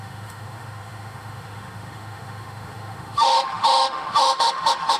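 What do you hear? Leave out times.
Fire truck air horn sounding a quick series of about eight short blasts, over the steady running of the truck's engine.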